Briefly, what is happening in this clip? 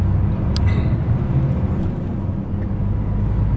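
Truck's diesel engine running as heard inside the cab while the truck gets moving, its low rumble swelling and easing.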